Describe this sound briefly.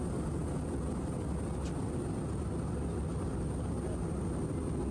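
Steady jet engine and airflow noise inside the cabin of an Airbus A320-family airliner climbing after takeoff.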